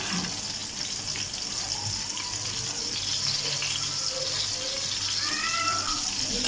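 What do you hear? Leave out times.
Köfte meat patties frying in hot oil in a pan, a steady sizzle, as they are turned over with metal tongs.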